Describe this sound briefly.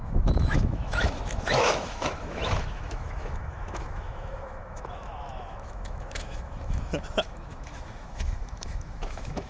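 Arrma Granite electric RC monster truck being driven on asphalt, its motor whine rising and falling with the throttle. Tyres run over the road, and there are a few sharp knocks as it tips and tumbles.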